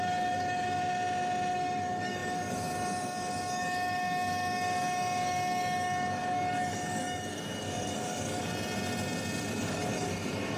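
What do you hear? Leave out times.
CNC router spindle running at high speed with its bit milling into the edge of a plywood panel: a steady high-pitched whine over the rasp of cutting wood.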